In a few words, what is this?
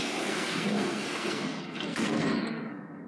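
elevator door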